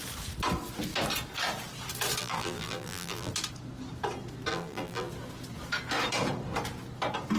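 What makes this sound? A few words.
scraping tool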